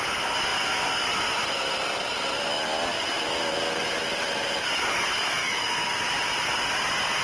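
Dirt bike engine running hard over rough trail, its pitch wavering up and down about halfway through as the throttle changes, with rushing noise from the ride on the microphone.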